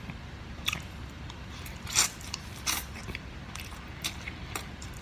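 Close-up mouth sounds of a man eating chicken-flavoured instant ramen noodles: wet chewing with several short smacks and slurps, the loudest about two seconds in.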